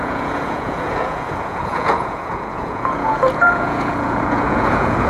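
Motorcycle riding in night highway traffic past trucks: a steady rush of wind and road noise over the bike's engine. A few short horn toots come about two and a half to three and a half seconds in.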